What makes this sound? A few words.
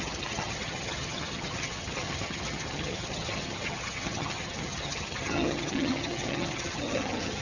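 water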